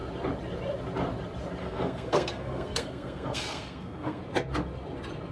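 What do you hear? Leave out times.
Open two-roll rubber mixing mill running with a steady low drone, broken by irregular sharp snaps and pops as the black rubber compound is worked through the rollers.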